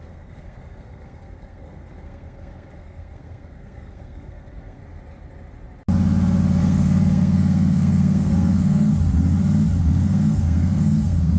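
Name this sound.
engine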